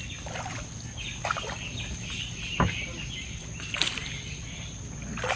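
Birds chirping and calling, short whistles and twitters throughout, with a few brief sharp noises, the loudest about two and a half seconds in, over a faint steady high-pitched tone.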